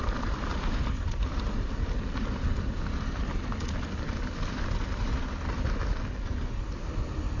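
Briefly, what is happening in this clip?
Nukeproof Mega 290 mountain bike descending a downhill trail: a steady low rumble of wind and tyres on dirt, with scattered knocks and rattles from the bike.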